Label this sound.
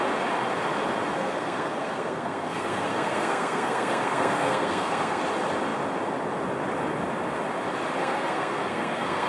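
ocean waves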